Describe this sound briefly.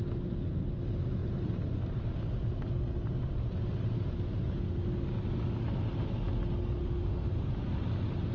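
Automatic drive-through car wash heard from inside the car cabin: a steady rumble of the wash machinery and water over the car, with a steady hum that breaks off now and then.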